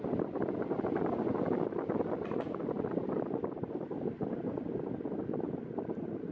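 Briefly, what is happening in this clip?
Mallory ECO TS 30 cm 42 W table fan switched on with a click. A faint motor hum follows.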